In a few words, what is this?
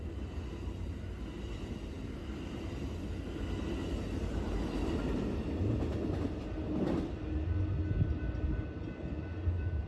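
passenger train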